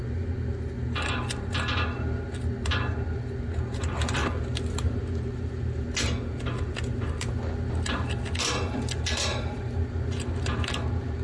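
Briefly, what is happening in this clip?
A chinchilla gnawing on a hanging wooden chew toy: irregular crisp crunches and nibbling clicks of teeth on wood, coming in small clusters.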